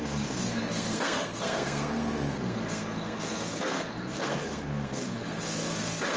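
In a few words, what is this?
spray gun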